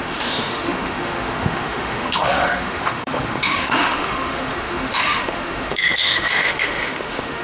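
Close-miked eating sounds: metal chopsticks clicking and a bite into a slice of gimbap, then chewing, heard as a series of short crisp bursts.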